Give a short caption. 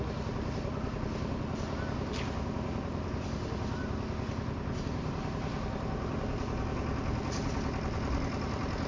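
Steady mechanical drone, like an engine running, holding an even level throughout, with a few faint short high sounds over it.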